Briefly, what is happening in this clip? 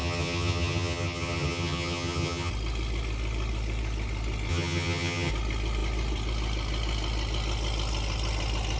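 Modified Jeep Grand Cherokee Trackhawk's supercharged 6.2-litre Hemi V8, fitted with an aftermarket camshaft, idling steadily through its exhaust.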